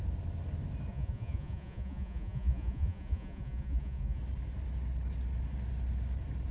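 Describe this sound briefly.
Steady low rumble of a PKP Intercity passenger train running along the track, heard from inside the carriage.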